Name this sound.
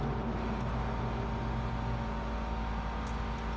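hand tools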